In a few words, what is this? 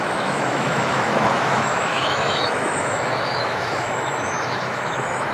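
ambience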